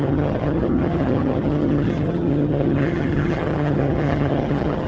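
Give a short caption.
Husqvarna FC350 single-cylinder four-stroke motocross engine under race load, its pitch rising and falling again and again as the throttle opens and closes.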